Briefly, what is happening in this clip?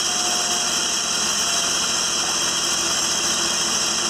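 Timberking 2000 bandsaw mill's engine running steadily, with no cut being made.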